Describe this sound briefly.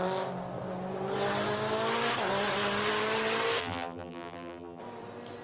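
Turbocharged four-cylinder time-attack race car accelerating hard on track.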